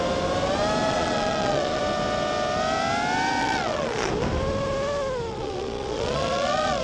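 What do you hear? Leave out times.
Racing quadcopter's electric motors and propellers whining, heard close from the onboard camera.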